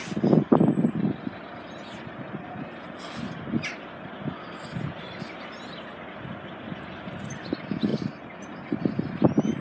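Footsteps and handheld-camera handling noise over a steady outdoor background hum, with a cluster of dull knocks in the first second and a run of short footfalls near the end.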